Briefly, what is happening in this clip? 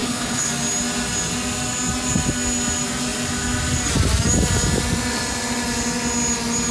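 DJI Mavic Pro quadcopter, carrying an add-on thermal camera gimbal, hovering: its propellers give a steady buzzing hum.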